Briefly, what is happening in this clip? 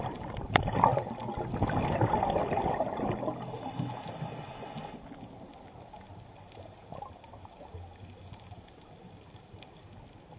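Underwater bubbling and gurgling of a scuba diver's exhaled breath rushing past the camera housing.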